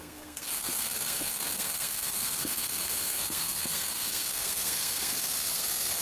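Lego Technic electric motors and their gear trains whirring as they drive the tilting platform under a model car. The steady high-pitched whir starts suddenly about half a second in, with a few faint ticks along the way.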